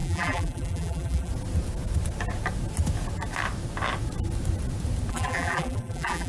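A few scattered keystrokes on a computer keyboard, short irregular clicks with the sharpest about three and a half seconds in, over a low steady hum.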